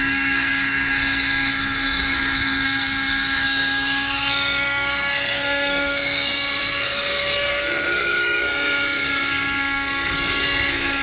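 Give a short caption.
X-Cell 90 RC helicopter in flight: its .90-size nitro engine and rotors drone steadily, the pitch slowly rising and falling as it manoeuvres and passes.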